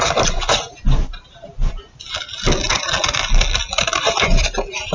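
A sheet of printer paper rustling and crinkling as it is handled, then scissors snipping into it in the second half.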